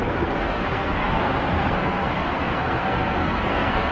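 Steady rushing noise of muddy floodwater running over a road, even and unbroken.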